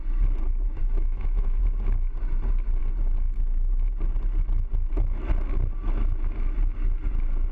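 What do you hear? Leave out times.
BMW R 1200 GS boxer-twin engine running steadily as the motorcycle is ridden over dirt, heard as a heavy, constant rumble.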